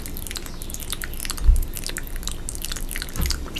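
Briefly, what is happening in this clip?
Close-miked wet mouth sounds: rapid, irregular moist clicks and smacks of lips and tongue as she licks her fingers for ASMR spit painting.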